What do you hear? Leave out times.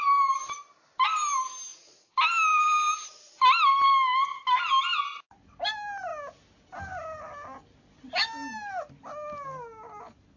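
Husky howling and wailing in distress while restrained for an injection.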